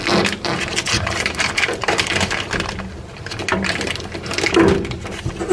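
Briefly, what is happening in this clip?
A rubber-gloved hand working a washing machine's wiring harness out of its plastic retaining clips: irregular rubbing and scraping against the plastic cabinet, with scattered sharp clicks and knocks.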